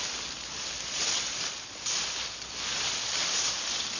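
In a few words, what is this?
digging tool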